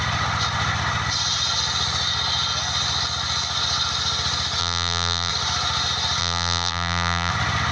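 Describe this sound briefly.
Engine of a portable sawmill running steadily.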